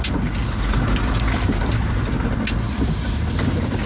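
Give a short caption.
Inside a Toyota Camry SE driving on wet streets: a steady low engine and road rumble.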